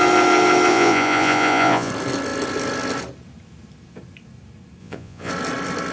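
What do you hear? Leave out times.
Cricut Maker cutting machine's motors whirring in runs of steady pitched tones, broken by three short pauses, as it draws the cutting mat in, moves the cutting carriage and feeds the mat back out.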